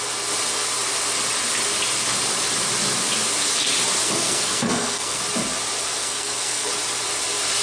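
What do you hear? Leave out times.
Chopped parsley and dried tofu sizzling steadily as they stir-fry in oil, tossed with wooden chopsticks that now and then knock against the pan, the loudest knock late on.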